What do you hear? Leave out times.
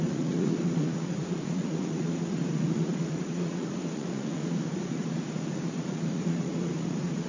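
Steady low background rumble with a faint, indistinct murmur: the room tone of the recording, with no clear event.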